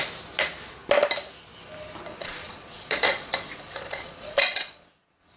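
Parrot toys knocking and clinking against a clear plastic toy basket as an Indian ringneck parakeet picks them up and drops them: a handful of sharp separate clacks, the loudest about a second in. The sound cuts off suddenly near the end.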